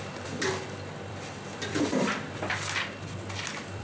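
A backpack and schoolbooks being handled: a few short rustles and soft knocks as a book is pulled out and a school diary is opened.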